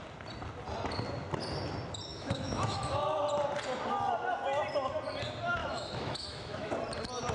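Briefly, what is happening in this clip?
Players' voices shouting and calling to each other across a reverberant sports hall, over running footsteps and short thuds of trainers on the wooden court floor.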